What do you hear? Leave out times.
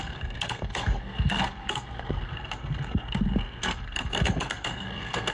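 Two Beyblade Burst Turbo spinning tops battling in a plastic stadium, knocking together in rapid, irregular clacks.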